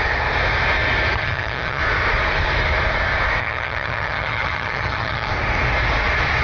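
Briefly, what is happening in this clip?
Jet airliner engines running steadily in the distance: a constant rumble with a thin high whine over it.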